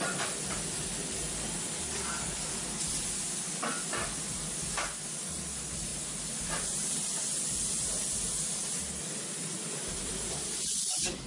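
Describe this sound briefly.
Steam sterilizer hissing steadily.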